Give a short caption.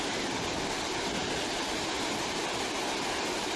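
Waterfall and whitewater rapids: a steady, unbroken rush of falling and churning water.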